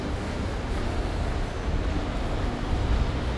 Ascolto il tuo cuore, città, I listen to your heart, city, Chapter CXXXII - Far soundwalk and soundtraintrip with break
"Far soundwalk and soundtraintrip with break in the time of COVID19" Soundwalk
Chapter CXXII of Ascolto il tuo cuore, città. I listen to your heart, city
Thursday, September 24th, 2020. Walk + traintrip to a far destination; five months and thiteen days after the first soundwalk (March 10th) during the night of closure by the law of all the public places due to the epidemic of COVID19.
This path is part of a train round trip to Cuneo: I have recorded only the walk from my home to Porta Nuova rail station and the train line to Lingotto Station. This on both outward and return
Round trip where the two audio files are joined in a single file separated by a silence of 7 seconds.
first path: beginning at 7:00 a.m. end at 7:31 a.m., duration 30’53”
second path: beginning at 4:25 p.m. end al 5:02 p.m., duration 26’37”
Total duration of recording 00:56:37
As binaural recording is suggested headphones listening.